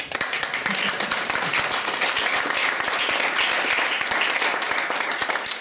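Audience applauding, starting all at once and going on steadily.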